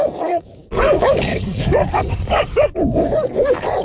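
Siberian husky and pit bull scuffling: rapid, overlapping barking, yelping and snarling. The noise breaks off briefly just before a second in, then comes back at its loudest. It is a dominance tussle of growls and snaps rather than a real attack.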